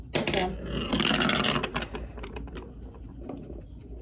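Makeup brush and eyeshadow palette being handled: a sharp click about a third of a second in, then about a second of scratchy rubbing as the brush is worked against the palette, followed by small taps and handling noises.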